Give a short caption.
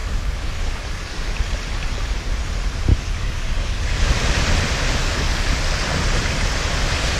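Sea wind buffeting the microphone with a low rumble, over small sea waves washing against the shore.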